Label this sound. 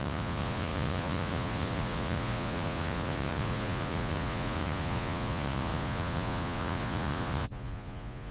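waterfall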